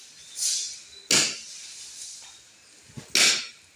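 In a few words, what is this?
wood chopping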